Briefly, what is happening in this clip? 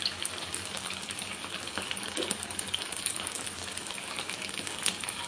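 Pieces of ulen, pounded glutinous rice cake, deep-frying in hot oil in a wok: a steady sizzle with many fine crackles and pops.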